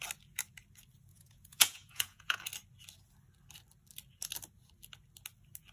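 Thin metal craft cutting dies being pried loose with a flat metal spatula tool: scattered light clicks and ticks of metal against metal and against the cutting mat, the sharpest about two seconds in.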